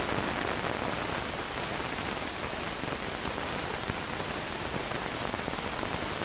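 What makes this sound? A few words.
film noise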